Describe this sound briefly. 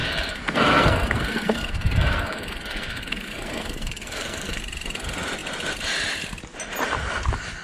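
Mountain bike being ridden on a dirt trail, with uneven rattling and clicking from the bike.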